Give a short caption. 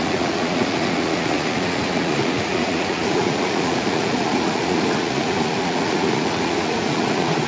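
Waterfall water cascading over rocks in a steady, unbroken rush.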